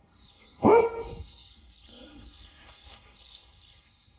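A single loud dog bark about half a second in, falling in pitch and lasting about half a second.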